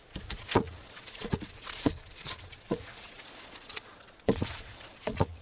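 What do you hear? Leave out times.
Short pine log sections being set down and knocked against one another and against the log frame: irregular hollow wooden knocks throughout. Dry leaves rustle and crunch underfoot.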